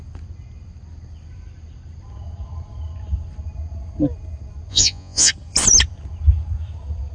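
Young macaque giving three short, shrill, very high-pitched squeals in quick succession a little past halfway through, each sliding down in pitch.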